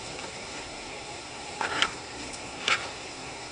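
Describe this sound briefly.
Asparagus spears being set down and arranged by hand on a plastic cutting board: a handful of light, short taps over faint room noise.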